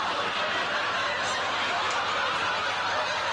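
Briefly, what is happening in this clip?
Studio audience laughing continuously.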